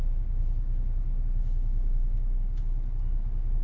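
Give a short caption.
Scania S500 truck's diesel engine running at idle, heard from inside the cab as a steady low rumble, with a few faint clicks.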